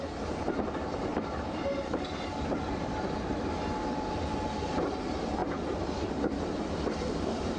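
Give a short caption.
Steam-hauled passenger coach rolling along the track, heard from an open carriage window: a steady running noise with the clickety-clack of wheels over rail joints.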